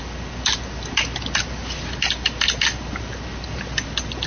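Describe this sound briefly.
Computer keyboard keys clicking as someone types, irregular keystrokes in small clusters with short pauses between them.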